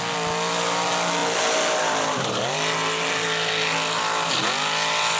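Mud-bog vehicle's engine running hard at high revs through the mud pit. Twice the pitch dips sharply and climbs straight back up.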